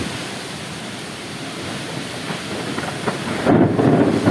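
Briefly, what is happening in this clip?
Kalbaisakhi (nor'wester) thunderstorm: a steady hiss of heavy rain and strong wind through the trees.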